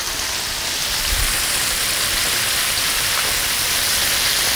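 Flour-coated chicken pieces frying in hot shortening in an electric skillet: a steady sizzle that grows a little louder over the first couple of seconds and then holds.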